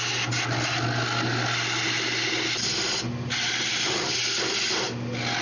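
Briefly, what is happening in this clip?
Jet wood lathe humming steadily while a hand-held turning tool scrapes and cuts the inside of a spinning wooden vase blank as it is hollowed: a dry, rasping scrape.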